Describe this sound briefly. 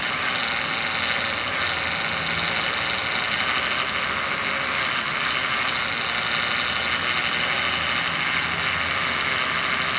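Radio-controlled hydraulic excavator running under remote control, its electric hydraulic pump giving a steady whine while the boom and bucket work.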